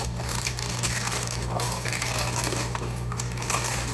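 Clear plastic wrapping crinkling and crackling as it is peeled off a small speaker by hand, in quick irregular crackles.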